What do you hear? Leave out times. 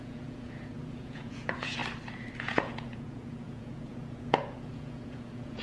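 Disposable aluminium foil pan clicking and crinkling a few times as it is handled while whipped topping is spread over it by hand, with a steady low hum underneath.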